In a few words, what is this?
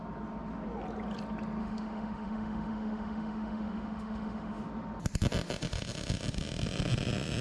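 welder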